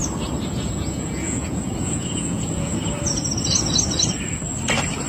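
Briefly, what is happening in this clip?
Outdoor ambience of birds and insects.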